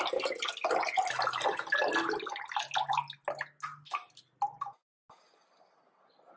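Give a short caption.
Tap water running and splashing onto basil leaves in a stainless mesh strainer as a hand turns them under the stream.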